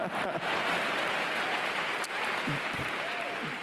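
Large arena audience applauding, a steady sheet of clapping that eases slightly toward the end, with a few voices faintly mixed in.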